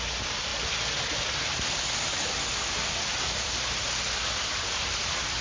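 Steady rush and splash of a garden waterfall feature pouring into a koi pond.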